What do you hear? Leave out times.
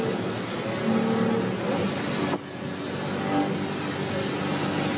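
A car engine pulling hard under full throttle over steady road and wind noise.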